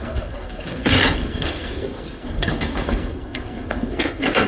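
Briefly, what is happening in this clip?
Domestic pigeons cooing steadily in a loft, with a few sudden sharp noises.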